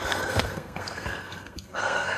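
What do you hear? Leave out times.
A hiker breathing hard on a steep climb, with several heavy breaths in a row.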